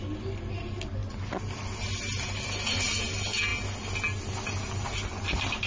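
Dry-roasted peanuts, seeds and spices being tipped from a foil tray into a grinder jar: a knock about one and a half seconds in, then a rustling, hissing pour with small clicks for about four seconds.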